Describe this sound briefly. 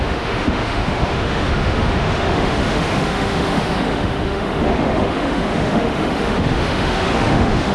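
Whitewater rapids rushing and splashing around an inflatable raft running a class III rapid.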